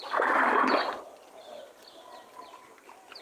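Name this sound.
water splash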